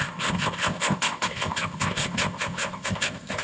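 Wire whisk beating fast against a stainless steel bowl, a quick steady rattle of strokes several a second. Egg yolks with cornstarch are being tempered with a little hot milk, whisked fast so the egg does not cook.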